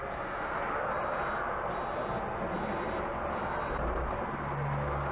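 City bus door-closing warning beeping five times, about one beep every three-quarters of a second, then the doors shutting with a thump about three and a half seconds in. A low engine hum follows.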